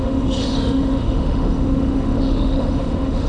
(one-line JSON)
{"title": "Loyalist Pkwy, Glenora, ON, Canada - Glenora - Adolphustown ferry", "date": "2021-11-17 15:00:00", "description": "Recorded from the car window on the ferry from Glenora to Adolphustown in Prince Edward County, Ontario, Canada. Zoom H4n. Much more wind noise than I would have liked, but removing it with a low-cut filter would also have affected other parts where that particular range is desired (engine noise of ferry, etc.)", "latitude": "44.04", "longitude": "-77.06", "altitude": "73", "timezone": "America/Toronto"}